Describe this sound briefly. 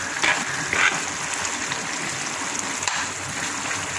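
Chicken pieces in a thick masala gravy sizzling steadily in a frying pan, with a spatula stirring through them.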